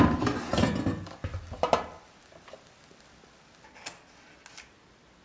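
A plate being set down on a silicone trivet on a wooden table: a cluster of knocks and rustling over the first two seconds. Then two light clicks, about four and nearly five seconds in, as wooden chopsticks pick up a dumpling.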